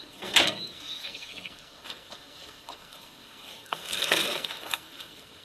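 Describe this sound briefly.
Scattered knocks and clinks of things being handled.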